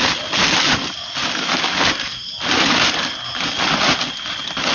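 Woven plastic sack rustling and crinkling in a string of irregular bursts with a few knocks, as hands dig in it and tip it to pull out live fish.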